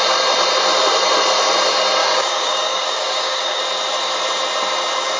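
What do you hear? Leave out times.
A spoon clinks against a stainless-steel mixing bowl.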